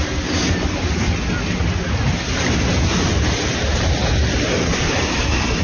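Sea surf washing on the beach, with wind buffeting the microphone; the wash swells a little about two and a half seconds in.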